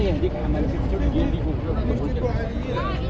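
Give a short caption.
Chatter of a group of people, with a steady low rumble of an idling boat engine underneath.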